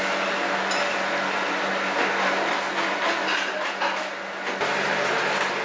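A steady low electrical hum with general room noise inside a small shop, a little weaker near the end.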